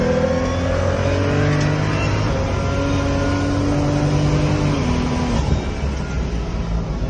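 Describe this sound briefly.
Race car engine heard from inside the cabin.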